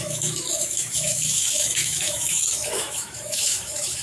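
Running, splashing water as potted orchids are watered, a steady hiss of water. Beneath it a faint soft note repeats about two to three times a second.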